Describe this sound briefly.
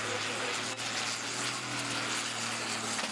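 Case 2090 pulling tractor's diesel engine running flat out under load as it drags the weight sled, loud and steady.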